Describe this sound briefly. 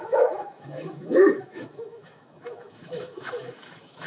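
Rottweilers barking in deep single barks and quick pairs, about twenty in all, with a couple of quieter lulls between bouts. This is alert barking at a stranger passing outside the gate.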